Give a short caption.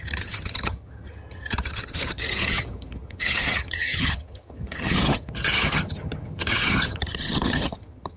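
Hook knife carving out the bowl of a wooden spoon: a long series of short scraping, shaving cuts in the wood, coming in quick runs with brief pauses between them.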